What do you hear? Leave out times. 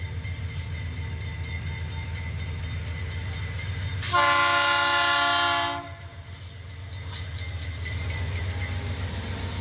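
Diesel freight locomotives passing close by, their engines running with a deep steady throb.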